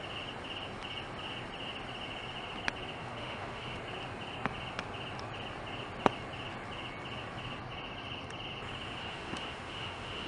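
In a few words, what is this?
insect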